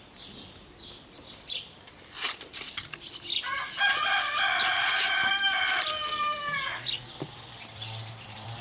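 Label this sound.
rooster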